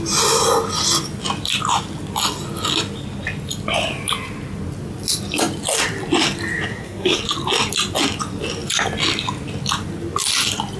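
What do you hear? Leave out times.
Raw cucumber being bitten and chewed.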